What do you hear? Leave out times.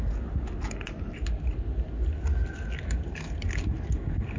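Cats crunching dry kibble from plastic plates: a run of irregular crisp crunches and clicks.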